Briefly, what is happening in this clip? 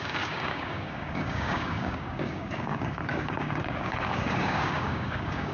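Ice hockey skates scraping and carving on rink ice.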